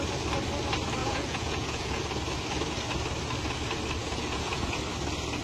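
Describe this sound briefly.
Belarus tractor's diesel engine idling steadily, a low even rumble.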